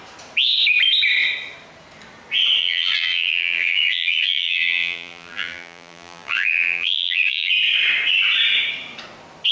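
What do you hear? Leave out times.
Caged red-whiskered bulbul singing.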